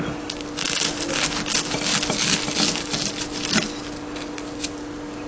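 Knife and fork cutting through the crisp breadcrumb coating of an air-fried chicken tender: a run of crackling crunches lasting about three seconds, after a single knock at the start.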